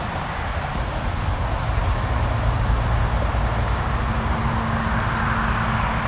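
Steady outdoor background: a low rumble with a hiss over it, and a faint, short, high chirp repeating about once a second. A steady low hum joins about three and a half seconds in.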